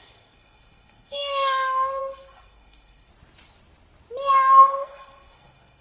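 A woman imitating a cat: two drawn-out meows about three seconds apart, each about a second long and held on an even pitch, the second starting with a short upward slide and louder.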